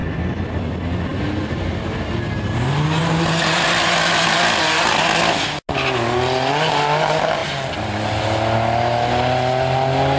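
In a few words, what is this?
race car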